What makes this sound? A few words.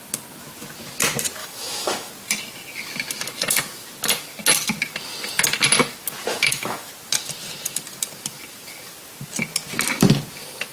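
gearbox parts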